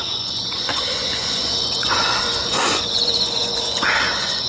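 Crickets chirping steadily, with soft chewing and eating sounds close by and one sharp click nearly three seconds in.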